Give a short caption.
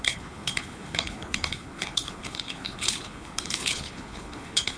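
A metal spoon stirring ice cubes in a glass of mango slush.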